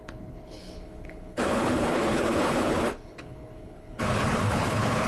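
Two bursts of level-calibration test noise from Dirac Live's volume calibration, each about a second and a half long, played through one speaker channel after another.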